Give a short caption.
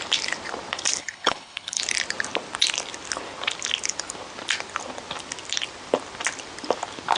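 A child biting and chewing a soft sandwich close to the microphone: quiet, irregular mouth clicks and smacks.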